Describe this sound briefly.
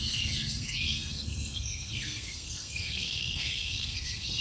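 Several songbirds singing and calling together, many short chirps and trills, over a faint steady low rumble.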